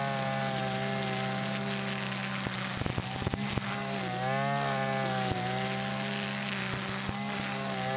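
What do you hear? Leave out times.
Mitsubishi backpack brush cutter's two-stroke engine running steadily while its nylon string head cuts grass, the engine note wavering slightly as the line loads up in the grass. A few sharp clicks.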